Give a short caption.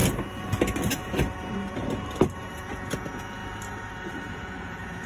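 A wooden paddle working the water beside a floatplane's float, with the engine off: a run of irregular thumps and splashy knocks.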